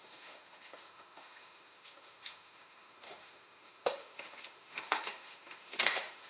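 Rottweiler gnawing at a frozen whole raw turkey: a run of soft licking and teeth-scraping clicks. Sharper crunches and cracks come from about three and a half seconds in, and the loudest come near the end.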